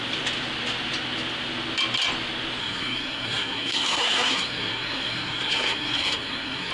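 A steel combination square clinking and clattering against a steel plate as it is handled and set down: a couple of sharp clicks, then a longer, louder metallic clatter about halfway through, then a few lighter clicks. A steady hum runs underneath.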